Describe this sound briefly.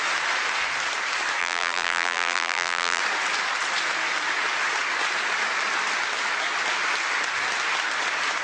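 Audience applauding steadily.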